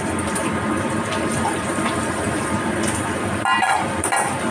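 Pork and newly added ingredients sizzling steadily in a hot wok. Near the end, two short clanks of metal on metal ring out over the sizzle.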